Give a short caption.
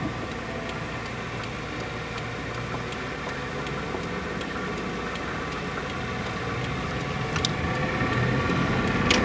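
A car driving, heard from inside the cabin.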